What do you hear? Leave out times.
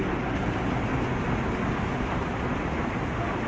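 Tea-grading machine running steadily, a continuous mechanical din as dry tea granules are sorted and fall through its chutes.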